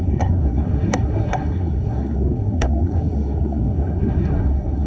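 Hobie Pro Angler fishing kayak on the water: a steady low rumble with a handful of sharp, light clicks in the first three seconds.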